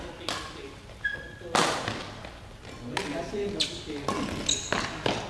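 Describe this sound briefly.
Badminton play in a large hall: sharp racket strikes on the shuttlecock and thuds, irregularly spaced, with voices in the background throughout.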